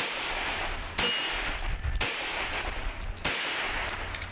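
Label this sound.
pistol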